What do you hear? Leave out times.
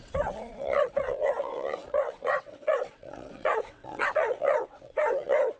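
Dogs barking over and over in quick volleys, loose dogs chasing a passing bicycle.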